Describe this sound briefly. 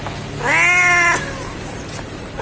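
A domestic cat meowing over and over.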